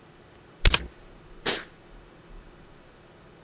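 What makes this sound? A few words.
clicks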